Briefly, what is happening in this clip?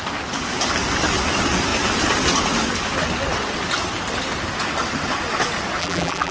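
Heavy rain mixed with hail: a dense, steady hiss with many sharp clicks of hailstones striking.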